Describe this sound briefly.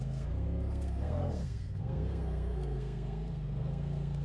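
Side-by-side UTV engine running at low crawling speed, its revs repeatedly dropping and picking back up as it is throttled over rocks.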